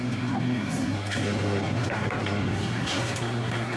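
Indistinct voices talking quietly over a steady low hum, with a few faint clicks.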